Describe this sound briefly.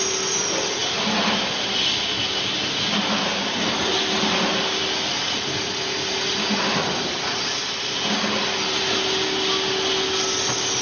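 Factory machinery working brass rod, running steadily: a loud constant noise with a steady hum-like tone, a lower tone coming and going, and light knocks now and then.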